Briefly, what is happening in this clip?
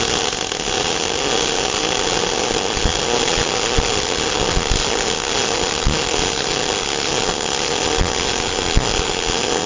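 Weldinger MEW 201 SYN ECO inverter welder wire-feed (MIG) welding a bead at a high power setting.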